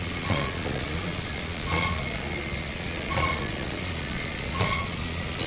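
Compact single-colour reel-to-reel flexographic printing machine running: a steady mechanical rumble, with a short metallic clink that repeats about every one and a half seconds.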